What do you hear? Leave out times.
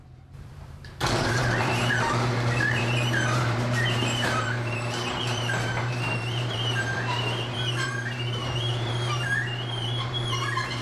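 OM617 five-cylinder turbo diesel in a Jeep Wrangler idling steadily.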